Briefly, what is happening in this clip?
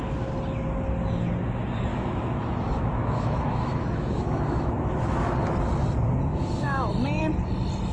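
Steady low rumble of background road traffic.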